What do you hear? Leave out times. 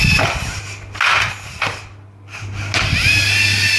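LEGO robot's electric motors whining as it drives through its mission.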